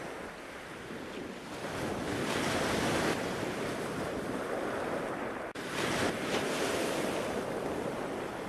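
Ocean surf and wind noise on the microphone: a steady, even rush that swells around two and a half seconds in, breaks off for an instant near six seconds, and stops abruptly just before the end.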